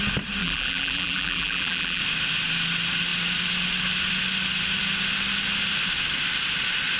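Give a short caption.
Toyota Supra's engine launching hard down the drag strip on a quarter-mile pass, its pitch climbing again and again as it pulls through the gears.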